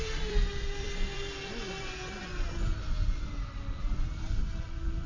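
Twin electric motors and propellers of a Hobbyking C-47 RC plane whining steadily at takeoff power as it rolls away across the grass. The pitch sags slightly a few seconds in and climbs again near the end. Gusty wind rumbles on the microphone.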